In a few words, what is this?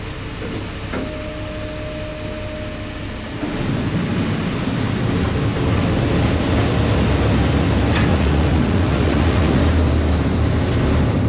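ferry engine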